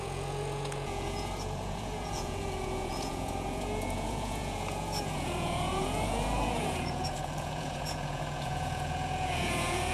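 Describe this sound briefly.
Engine of a Balkancar Record rough-terrain forklift running as the machine drives over rough ground, its pitch rising and falling as the engine speed changes.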